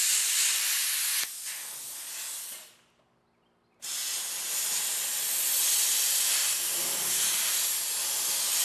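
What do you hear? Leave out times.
Plasma cutter cutting steel: a loud, steady hiss of the cutting arc and air.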